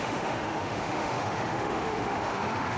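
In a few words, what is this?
ambient noise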